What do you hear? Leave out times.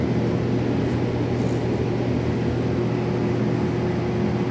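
Pet drying box running with a steady fan hum, with a few faint, short, high clicks over it.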